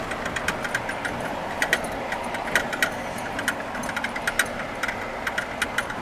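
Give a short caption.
Off-road vehicle's engine running at low speed, heard from inside the cab, as it crawls over a gravel and rock trail, with frequent clicks and knocks from the stones and rattles.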